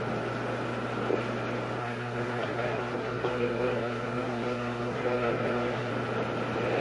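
A steady mechanical hum with hiss, with a few faint clicks.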